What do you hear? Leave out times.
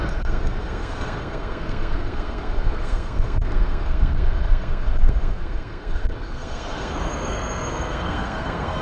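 Road traffic noise.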